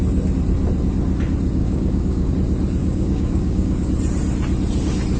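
Steady low rumble and hum of a Gakunan Railway electric train running slowly into a station, heard from inside the front cab.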